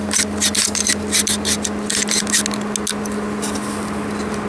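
Sharp metallic clicks and clacks of a SIG Sauer P227 .45 ACP pistol's slide and action being worked by hand, the slide drawn back. A rapid, uneven run of many clicks that stops about three seconds in.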